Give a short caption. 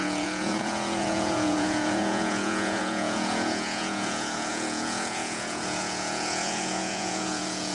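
Lifted four-wheel-drive trucks' engines revving hard while driving through a mud bog.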